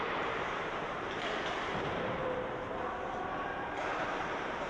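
Ice hockey rink ambience: a steady reverberant din with faint distant voices, broken by a few sharp knocks of sticks and puck, the loudest near the end.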